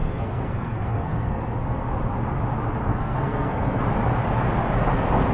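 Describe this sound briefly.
Street traffic.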